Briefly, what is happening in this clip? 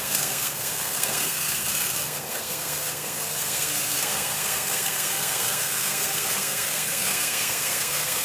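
Full-automatic band saw tissue towel paper cutting machine running.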